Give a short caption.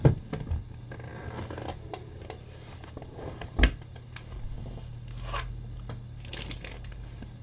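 Hands handling plastic-bagged motherboard accessories, SATA cables and an I/O shield.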